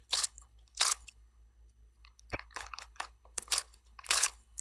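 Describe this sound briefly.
Soft clay strips being pulled out of a silicone mold and pressed onto a bowl of slime, with about four short, sharp handling sounds and several fainter ones in between.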